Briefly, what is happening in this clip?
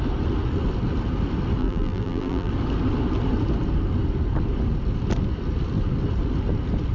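Heavy wind buffeting the microphone of a camera on a moving rider, a steady low rumble throughout, with a couple of faint ticks.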